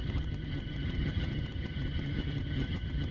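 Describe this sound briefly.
Boeing 737-700's CFM56-7B engines at taxi idle, heard inside the cabin over the wing as the airliner taxis: a steady whine of several held tones over a deep rumble.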